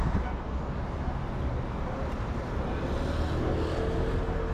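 City street traffic noise: a steady rumble of passing vehicles, with a faint steady tone joining in near the end.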